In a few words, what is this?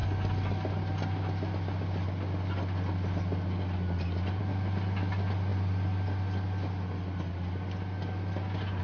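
bulldozer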